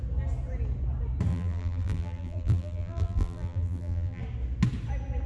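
A volleyball bouncing and being struck on a hardwood gym floor: about half a dozen sharp, irregular knocks, the loudest about four and a half seconds in, heard over players' voices in the large hall.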